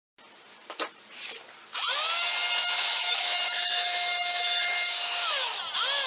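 A handheld electric power tool motor spins up with a quick rising whine, runs at a steady pitch for about three and a half seconds, then winds down. A second short spin-up and wind-down follows near the end. Light clicks and handling noises come before it.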